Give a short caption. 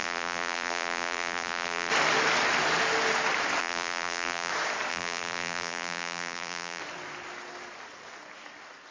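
Concert audience applauding in an old live radio recording.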